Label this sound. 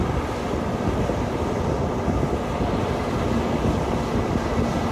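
truck engine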